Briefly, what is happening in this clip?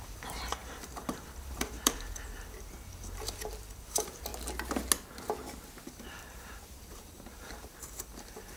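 Hands handling a plastic brake fluid reservoir and its rubber-covered mounting clip on a motorbike frame.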